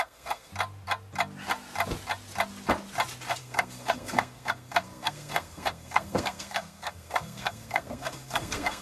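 A clock ticking loudly and evenly, about three to four ticks a second, over low tones that shift in pitch from about half a second in.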